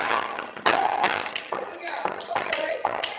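Step dancers stomping and clapping: sharp strikes of feet and hands in an uneven rhythm, with short shouted calls from the dancers between them.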